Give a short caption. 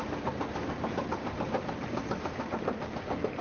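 Escalator running under a rider: a steady hum from the drive, with a fast, even clatter from the moving steps. The clatter grows louder toward the top landing.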